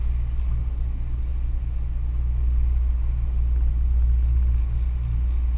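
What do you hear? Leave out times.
Boat engine running steadily, a low drone, with a few light clicks and knocks scattered through it.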